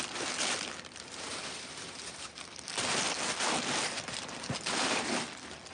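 Crinkly wrapping being crumpled and pushed into a tote bag by hand, rustling in a few bursts, the loudest about three seconds in.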